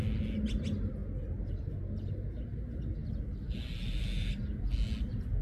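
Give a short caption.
Azure-winged magpies giving noisy calls.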